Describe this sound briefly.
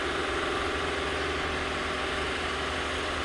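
Diesel engine of a TFC DH2 railcar running steadily, with a low hum.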